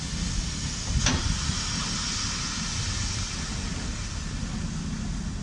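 Steady hiss of steam escaping from the cylinder drain cocks of LMS Royal Scot class steam locomotive 46115 Scots Guardsman, with one sharp click about a second in. The sound fades a little, then cuts off suddenly near the end.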